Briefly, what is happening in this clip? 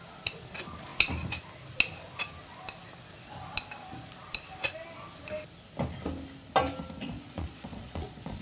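Wooden spoon stirring chopped onions and spice powders frying in oil in a stainless steel pot, over a steady sizzle.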